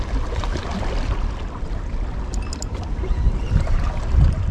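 Wind buffeting the microphone as a low rumble that swells a few seconds in, over sea water washing against shore rocks.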